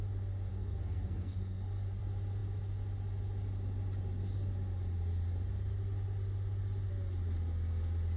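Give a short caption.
Heavy diesel engines running steadily: first a dump truck idling as its tipper body empties.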